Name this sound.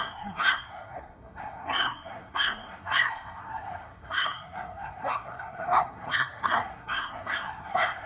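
dog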